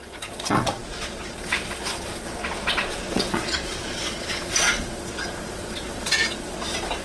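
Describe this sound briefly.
Metal fork and spoon clinking and scraping against a plate, in short, irregular taps as food is cut and scooped.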